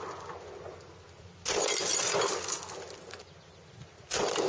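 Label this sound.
gunshot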